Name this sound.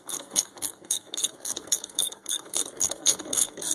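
ratchet wrench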